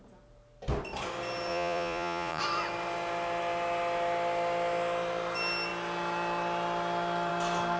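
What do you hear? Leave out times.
MEAT! Your Maker chamber vacuum sealer running a cycle.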